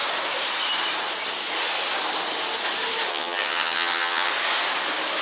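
Freight wagons of an aluminium train rolling past, a steady noise of wheels on rail with a few short squealing tones from the wheels.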